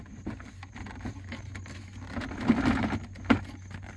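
Plastic center console of a Jeep Commander knocking and scraping against its mounting bracket as it is rocked down into place by hand. There is a louder scraping rustle a little before three seconds in and a sharp click at about three and a half seconds.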